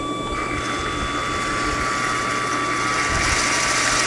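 Lego Power Functions M motor driving a motorized Lego truck through a geared-down drivetrain: a faint, steady electric whine that gets a little louder over the seconds.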